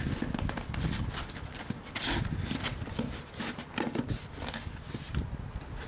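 Hands handling a small corrugated cardboard box and prying its tucked-in lid open: cardboard rubbing and scraping, with a few sharp clicks and taps around the middle.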